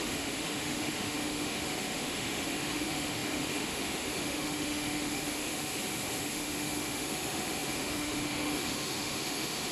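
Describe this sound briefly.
CNC wood router's spindle running and milling a circular groove into a wooden panel: a loud, steady machining noise with a high whine that holds through.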